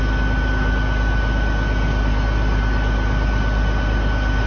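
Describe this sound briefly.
Great Western Railway Hitachi bi-mode InterCity Express train standing at the platform, its underfloor diesel engines running with a steady low rumble and a steady high whine.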